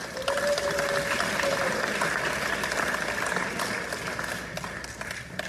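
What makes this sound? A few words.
applause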